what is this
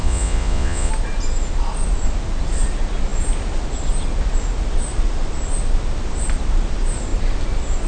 Soundscapes > Nature
AMBForst Tui and redpoll calling in the bush and wind, Oreti Beach, New Zealand
Recorded 18:01 01/01/26 A somewhat windy day by the Kilmock bush track. Throughout the recording is mainly a tui, redpoll calling, also a bellbird and what I think is a dunnock. A bit of light wind in the trees as well. Zoom H5 recorder, track length cut otherwise unedited.
Daytime, Field-Recording, New, Oreti, Redpoll, Trees, Tui, Windy